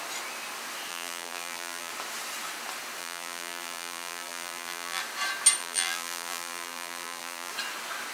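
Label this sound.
shovel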